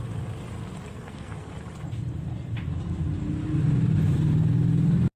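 A low, steady motor-like hum that grows louder about three seconds in, with a single click near the middle, then cuts off suddenly near the end.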